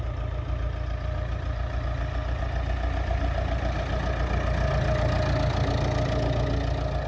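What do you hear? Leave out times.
Vintage vehicles on a road run: a steam traction engine towing a trailer rumbles along.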